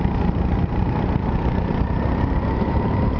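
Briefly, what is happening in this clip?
Go-kart engine running flat out while lapping, heard from the driver's seat, its pitch rising and falling as the kart accelerates and slows through the corners.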